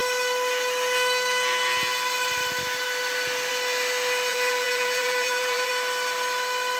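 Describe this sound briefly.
Router spindle motor on a homemade CNC machine whining steadily as its bit mills the top of a walnut log, with the hiss of the cut under it. The pitch sits lower for the first part while the bit is under load.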